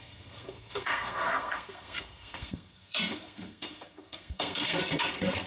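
Steel spoon scraping and clinking against an aluminium pot while stirring sugar into thick, cooked semolina (rava kesari). A sharp knock comes about two and a half seconds in, then the scraping quickens into rapid strokes with a sharp clink at the end.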